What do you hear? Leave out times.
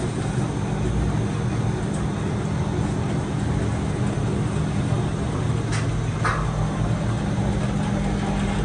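Steady low hum of bakery machinery.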